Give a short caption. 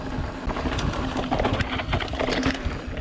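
Electric-assist mountain bike descending a dirt trail: tyre rumble, rattling and knocking from the chain and suspension over bumps, and wind on the microphone, with a steady low hum at one pitch throughout.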